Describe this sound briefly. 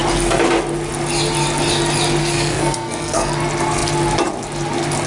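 Chicken in tomato-onion masala sizzling in a nonstick pan while a spatula stirs it, with a few sharp clicks of the utensils against the pan. A steady low hum runs underneath.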